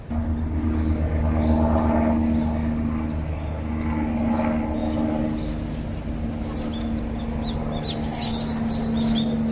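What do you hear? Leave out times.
Feral pigeons close by.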